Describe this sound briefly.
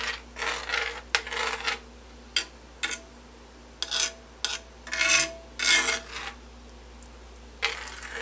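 Metal spoon stirring and scraping through creamy pasta sauce in a cast iron skillet: a run of short, irregular scrapes.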